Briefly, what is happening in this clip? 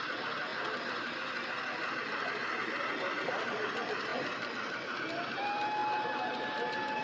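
Model steam locomotive and coaches running along a layout's track, a fine rapid clicking over the steady murmur of a crowded exhibition hall.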